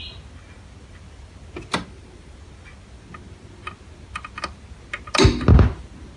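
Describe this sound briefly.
A few faint clicks from handling the Kenwood KP-9010 turntable's tonearm and controls.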